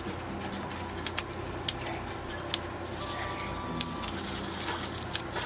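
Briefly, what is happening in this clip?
Scattered light clicks and rustles of hands handling paper: adhesive foam pop dots being peeled from their backing sheet and pressed onto a cardstock cutout.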